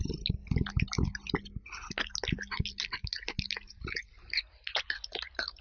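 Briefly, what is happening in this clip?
A cat chewing and tearing at raw meat and chicken-breast purée, picked up by a clip-on microphone right beside the plate: a dense, irregular run of chewing clicks and smacks.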